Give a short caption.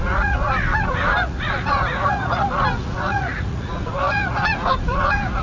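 A flock of geese honking.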